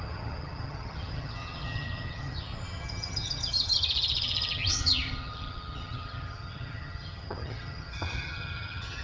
A39 highway, Aire du Jura under the trees.
France